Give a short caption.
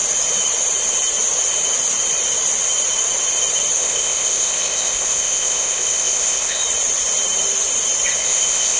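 Steady, high-pitched drone of a chorus of insects such as cicadas or crickets, with a few faint short chirps scattered through.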